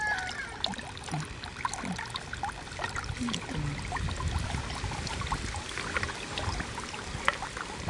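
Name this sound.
rooster, fountain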